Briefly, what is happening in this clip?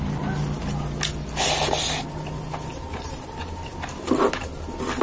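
Close-miked sounds of eating rice by hand: scattered soft clicks and smacks from chewing and from fingers mixing rice on a plate.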